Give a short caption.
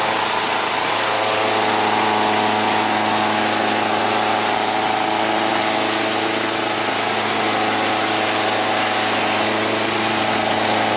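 CS300 concrete scarifier running steadily while it strips an old epoxy coating from a concrete floor: a constant motor hum under a dense, even scraping noise from its cutters working the surface.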